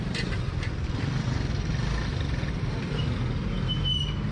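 Steady low rumble of street traffic and idling engines, with a few faint clicks near the start and a brief high chirp about four seconds in.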